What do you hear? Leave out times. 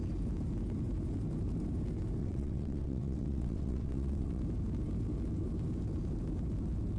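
Boeing 737 jet engines at takeoff power, heard from inside the cabin during the takeoff roll: a loud, steady low rumble.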